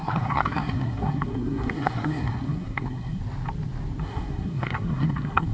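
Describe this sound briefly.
Low, steady rumble of wind buffeting the camera microphone.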